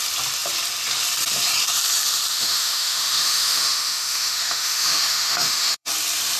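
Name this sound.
frying vegetables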